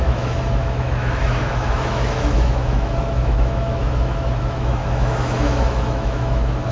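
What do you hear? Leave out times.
Steady low engine and road rumble of a moving bus.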